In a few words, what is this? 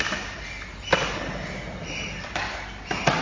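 cicada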